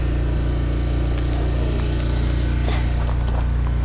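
Steady low mechanical hum, unchanging throughout, with a few faint light clicks from about two and a half seconds in.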